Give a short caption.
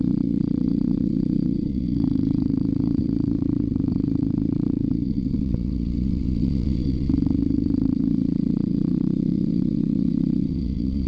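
Dirt bike engine running steadily at trail speed, heard close up, with frequent clattering as the bike rides over a rough dirt trail.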